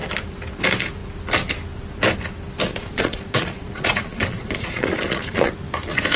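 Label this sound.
slime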